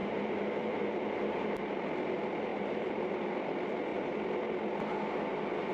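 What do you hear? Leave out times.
Heavy electric lifting gear in a locomotive depot running steadily: a loud, continuous mechanical whine and hum with several held tones.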